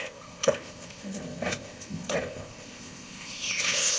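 Metal ladle scraping and tapping against a steel wok of frying garlic. About three and a half seconds in, a loud, steady sizzle rises as raw duck pieces go into the hot oil.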